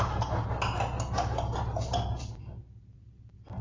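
A quick, irregular run of light clicks or ticks over a low steady hum, stopping about two and a half seconds in.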